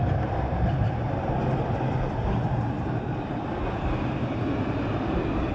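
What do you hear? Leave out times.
Low-floor electric trams running along street track, one passing close by.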